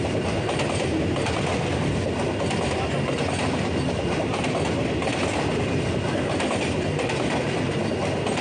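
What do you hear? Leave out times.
Container flat wagons of a freight train rolling steadily past close by. Steel wheels rumble on the rails, with a continual clickety-clack of wheels crossing rail joints.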